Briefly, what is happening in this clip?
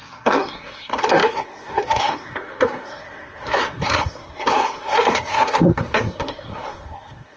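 Wooden blocks of a homemade trestle jack knocking and scraping as they are handled and set under the wheel of a small tractor.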